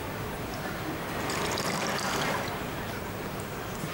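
Wine poured from a bottle into a glass: a faint splashing that swells about one and a half seconds in and dies away about a second later.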